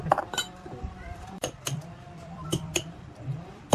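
A hammer striking the laminated steel stator core of an electric fan motor while the old copper windings are knocked out: about eight sharp metallic clinks, irregularly spaced, some with a brief ring.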